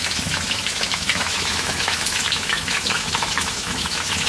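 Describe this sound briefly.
Hot lard sizzling and crackling on freshly fried confit chicken legs.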